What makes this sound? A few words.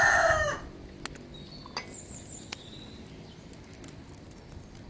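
rooster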